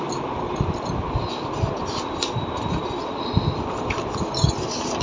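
Paper pages of a textbook being turned and handled, with light rustles and scattered soft clicks.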